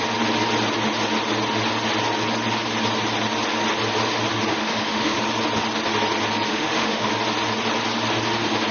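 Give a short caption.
Rows of textile yarn spinning or winding machines running together, a steady, unchanging drone: a dense hiss over a low hum, with a faint high tone held throughout.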